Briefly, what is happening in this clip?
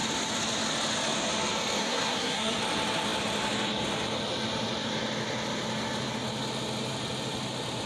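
Sperry-New Holland combine harvester running as it cuts rice: a steady din of engine and threshing machinery with a high whine.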